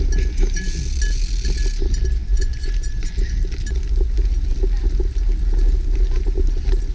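Steady wind rumble on the microphone during a bike ride on a gravel trail, with a rapid crackle that fits tyres rolling over gravel.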